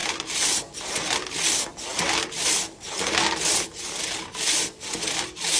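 Large two-man crosscut saw worked by one person through a log in steady back-and-forth strokes, about two a second. Its freshly sharpened and set teeth take a deep cut with every stroke.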